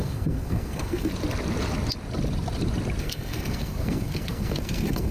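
Wind buffeting the microphone over choppy sea around a kayak, a steady low rumble, with a few light clicks and knocks as a freshly caught fish is handled and unhooked.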